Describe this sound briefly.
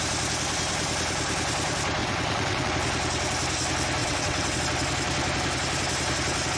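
Band sawmill sawing a teak log lengthways over the mill's steady engine drone.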